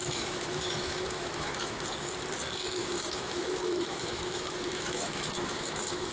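Stick-welding arc from a Protech MK250 inverter welder burning a 4 mm electrode at 200 A: a steady crackling sizzle with spatter, over a constant low tone.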